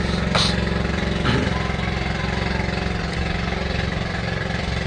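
A small engine running steadily: an even, low drone. A brief hiss comes over it about half a second in.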